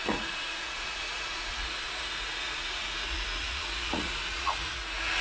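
Electric heat gun blowing steadily: a rushing air hiss over a steady low motor hum. The hiss gets louder about five seconds in.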